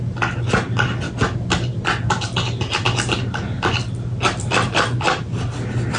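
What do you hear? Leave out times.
A metal pick poking the tiny cut-out bits out of a green cardstock doily die cut, making irregular light clicks and paper taps, over a faint steady hum. The pieces have to be pushed out by hand because worn die-cutting plates leave them not fully cut.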